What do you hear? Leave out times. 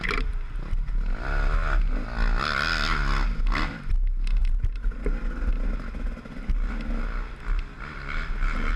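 Off-road motorcycle engine running hard along a bumpy woods trail, its pitch rising and falling with the throttle, over a steady low rumble.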